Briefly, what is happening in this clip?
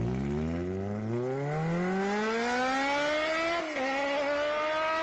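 Plastic flying-saucer hamster wheel spun by running hamsters.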